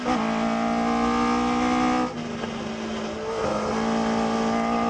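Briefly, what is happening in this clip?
Ginetta G16 sports racer's engine heard from the cockpit at racing speed.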